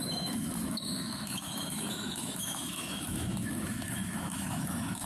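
Table tennis balls clicking off rubber bats and table tops in fast, uneven strings from rallies on several tables at once.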